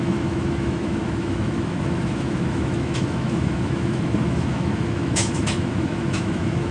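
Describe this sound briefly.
Cabin noise of a Boeing 787 Dreamliner taxiing, heard from a window seat: a steady engine hum and low drone at taxi power.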